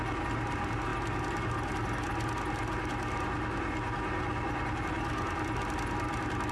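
Engines of the car ferry Osprey 2000 running steadily under way: a constant low hum with several steady tones above it.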